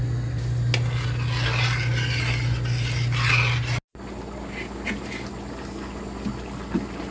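A spoon stirring and scraping rice and spinach in liquid in a metal pot, over a steady low hum. About four seconds in the sound cuts off abruptly. A few faint rustles and ticks of plastic cling film being smoothed flat on a table follow.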